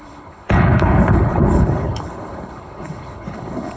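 Fireworks: an aerial shell bursts with a sudden loud bang less than a second in, then two smaller sharp reports follow, and a rumble fades out over the next couple of seconds.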